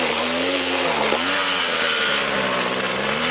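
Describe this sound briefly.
An angle grinder cutting metal with a steady high whine.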